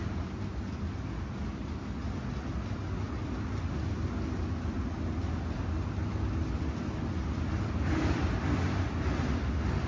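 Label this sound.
car engine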